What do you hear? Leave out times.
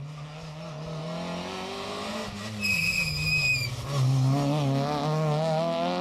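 Rally cars' engines revving hard, one car after another, with the pitch climbing and dropping at each gear change as they accelerate out of a bend.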